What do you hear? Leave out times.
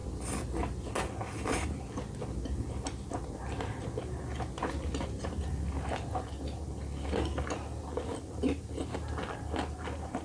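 A person chewing and biting pieces of chicken curry eaten by hand, close to the microphone.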